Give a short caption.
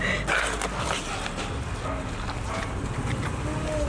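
A trowel scraping and squelching through wet red clay mud in a basin, with sharp scrapes of the blade against the bowl.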